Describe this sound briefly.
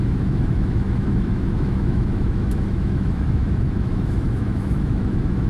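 Steady road and engine noise heard inside a car cruising at motorway speed, a low rumble of tyres and engine.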